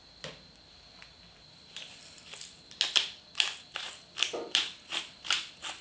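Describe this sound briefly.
Hand-held pepper grinder twisted over a pot of soup, grinding black pepper.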